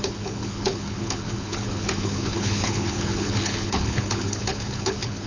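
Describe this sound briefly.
A cat's paws and claws tapping against mirror glass as it bats at its own reflection.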